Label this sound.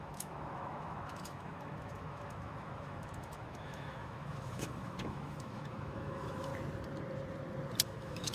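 carabiners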